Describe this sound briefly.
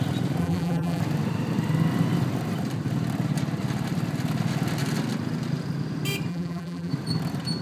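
Steady engine and road noise from riding in a vehicle through city traffic behind a jeepney.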